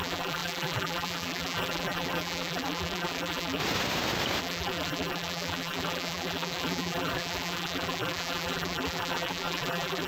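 A steady, even hiss of background noise with no distinct sounds standing out.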